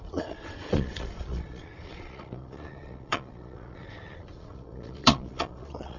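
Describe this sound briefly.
Hands working in a car's trunk, refastening the rear sunroof drain tube and nearby fittings: a handful of scattered sharp plastic clicks and a couple of dull knocks.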